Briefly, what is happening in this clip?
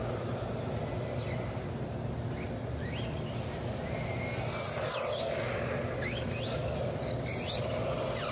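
Dromida RC car's brushless motor on a 2S LiPo battery, whining up and down in pitch in repeated bursts as the car accelerates, brakes and turns, with tyre scrapes and clicks on asphalt.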